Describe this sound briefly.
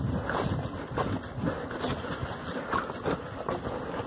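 Bicycle rolling fast over a rough dirt trail: tyres running on dirt and loose stones.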